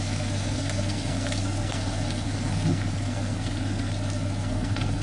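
Salmon frying in shallow oil in a pan, sizzling with scattered small crackles, over the steady hum of a kitchen extractor fan.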